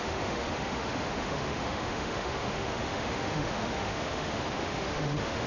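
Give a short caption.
Shallow river water rushing over a gravel riffle: a steady, even rush.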